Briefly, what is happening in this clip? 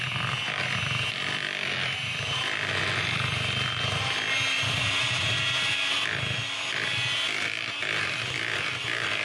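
Scattered light clicks and knocks.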